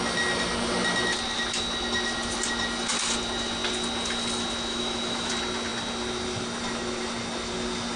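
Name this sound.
machinery hum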